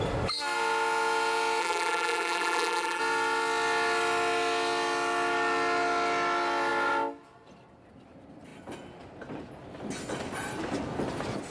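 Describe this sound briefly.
An EMD GP38-2 diesel locomotive (16-cylinder 645 engine) approaches with a rising rumble.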